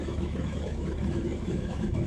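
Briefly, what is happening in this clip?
Cabin noise of a car cruising on a smooth highway.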